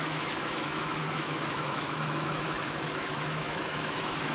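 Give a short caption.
Motorboat engine running steadily at speed, with water rushing past the hull and through the wake.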